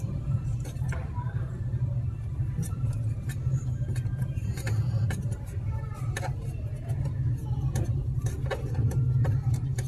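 Plastic clicks and light scrapes of the motorcycle's oil filler cap and dipstick being gripped and unscrewed, coming thicker near the end, over a steady low hum.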